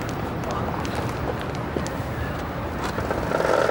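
Low, steady street background with a few faint clicks, then near the end a short rattle as an old bicycle's pedal crank is spun by hand to work the slipped chain back onto the sprocket.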